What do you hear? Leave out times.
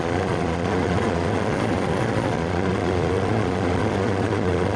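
John Deere 7800 tractor's six-cylinder turbo diesel running steadily at working revs, heard from inside the cab.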